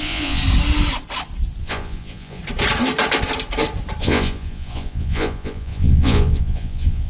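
Aluminium extension ladder clanking and rattling as a man climbs its rungs, in a run of sharp knocks and a few heavier thuds. Near the start comes a brief noisy burst about a second long.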